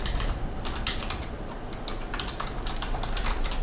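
Typing on a computer keyboard: a run of quick keystroke clicks with short pauses.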